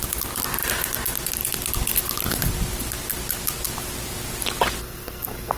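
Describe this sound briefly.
Teeth biting and prying at an acrylic nail: dense, rapid clicks and scratches.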